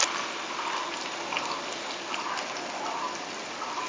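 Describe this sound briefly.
Sooji (semolina) pakoda batter deep-frying in hot refined oil in a kadai: a steady, dense crackling sizzle.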